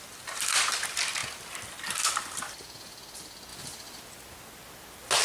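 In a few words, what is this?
dry wood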